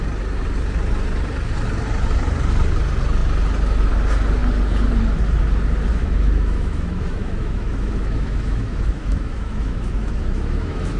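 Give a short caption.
City street traffic.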